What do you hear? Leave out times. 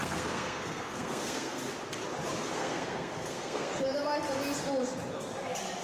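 Squash ball impacts: the ball struck by rackets and thudding off the court walls again and again.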